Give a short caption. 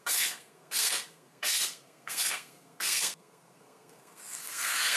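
A home-forged knife making repeated short cutting strokes through a material, about twenty in all.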